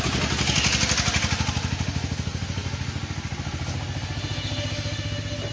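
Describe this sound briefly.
Three-wheeled rickshaw under way on the road.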